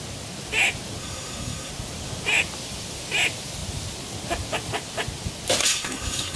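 A squirrel barking: three short, spaced calls, then a run of faint clicks. About five and a half seconds in there is a sharp double crack, the loudest sound.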